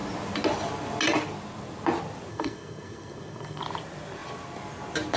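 Metal spoon knocking and clinking against a stainless steel saucepan while stirring milk with dates and almonds: several light separate knocks, irregularly spaced, the loudest a little over a second in.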